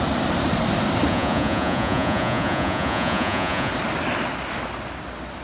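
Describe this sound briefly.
Ocean surf washing onto a beach in a steady rush, with wind on the microphone.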